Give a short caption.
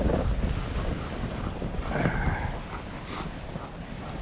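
Wind buffeting the microphone on a moving dog sled, over a steady rushing noise from the sled running on a packed snow trail behind a running dog team.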